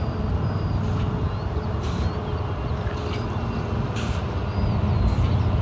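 Outdoor lakeside ambience: wind buffeting the microphone in an uneven low rumble, with small birds chirping now and then.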